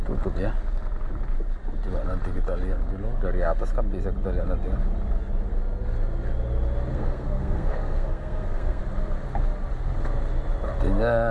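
Indistinct talking over a steady low engine hum, with a faint tone rising slowly in pitch midway.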